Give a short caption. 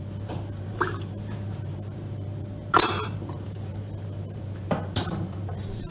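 Metal spoon clinking against a small stainless-steel milk pot as milk is scooped out to soak a cake layer. A handful of sharp clinks.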